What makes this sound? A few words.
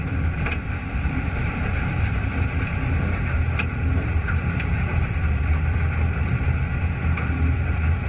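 car engine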